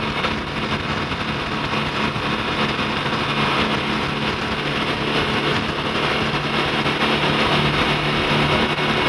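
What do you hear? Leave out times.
Twin Mercury 225 hp four-stroke outboard engines driving the boat under way.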